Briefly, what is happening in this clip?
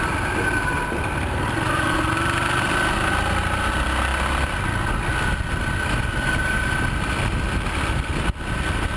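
Yamaha Ténéré 250 motorcycle riding on asphalt, picked up close to the front wheel: a steady rush of wind and tyre noise over the single-cylinder engine.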